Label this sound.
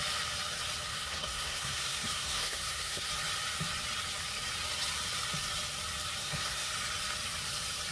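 frying food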